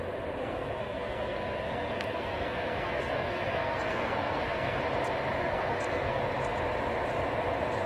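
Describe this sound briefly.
Four jet engines of a Douglas DC-8 running as the airliner moves along the runway: a steady jet rumble with a held whine, growing slowly louder.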